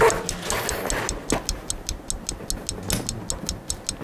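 Steady clock ticking, about five ticks a second, marking a game timer that has just been started.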